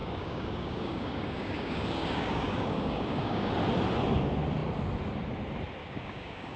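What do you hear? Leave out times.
Steady road traffic noise with some wind on the microphone.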